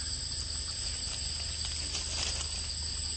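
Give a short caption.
Steady chorus of forest insects.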